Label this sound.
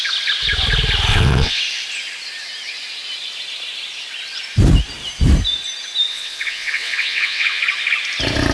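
bison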